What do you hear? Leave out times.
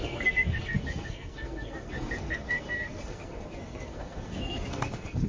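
A flock of domestic pigeons flapping their wings as several birds take off and land, with a few louder wing thumps.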